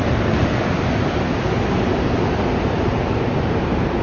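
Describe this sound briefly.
Rubber-tyred Montreal Metro train pulling out of a station.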